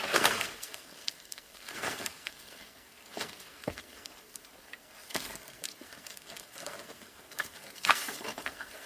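Dry dead branches scraping, rustling and knocking against a shelter frame as they are lifted and leaned into place, in a handful of separate bursts with a few sharp knocks; the loudest come about half a second in and about eight seconds in.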